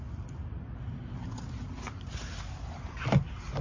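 Steady low outdoor rumble, then one sharp clack about three seconds in as the Jeep Gladiator's door handle is pulled on a locked door.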